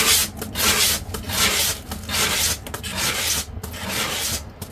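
Large round board being turned by hand on a paint-pouring spinner, scraping and rubbing in repeated uneven strokes, about two a second. The board is oversized and doubled up on the spinner, which is why it rubs so noisily.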